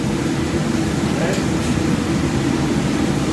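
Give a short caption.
Steady low rumble of a restaurant kitchen's exhaust hood fan over the range and griddle, with a few faint clicks of utensils.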